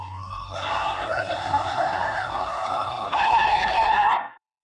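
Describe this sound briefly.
Police siren winding up and wailing.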